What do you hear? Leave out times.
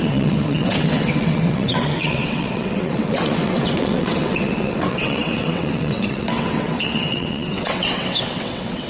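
Badminton shuttlecock being struck back and forth with rackets in a practice rally.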